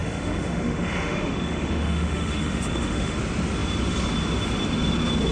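Steady low hum and hiss of background noise in a large room, with a thin high whine joining about one and a half seconds in.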